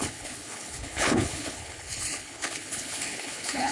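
Dry sugarcane stalks and leaves rustling and knocking as they are handled, with one short, louder crash about a second in.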